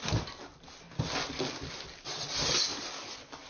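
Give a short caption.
A few short knocks and a rustle.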